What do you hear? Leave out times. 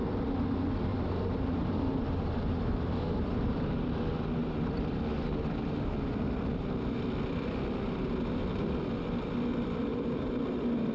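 Racing kart's newly fitted engine being run in, heard close up from on board.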